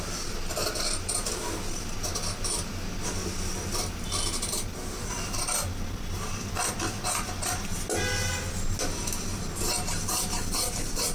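Large tailoring shears cutting through cloth along a chalk line, the blades snipping again and again at an uneven pace with the fabric rustling and sliding on the table as the blouse's armhole curve is cut.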